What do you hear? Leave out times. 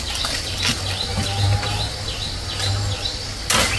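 Dry bamboo stems and brush snapping and rustling as a person forces through and climbs a bamboo thicket.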